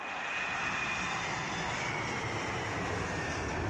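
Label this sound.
jet airliner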